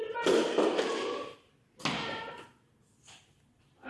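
A man's loud wordless shouts, one at the start and a second about two seconds in, with a sharp thump about half a second in.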